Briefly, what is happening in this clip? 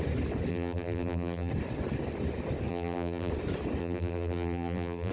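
Shatabdi Express train moving off from a station, its steady running rumble heard from on board the coach.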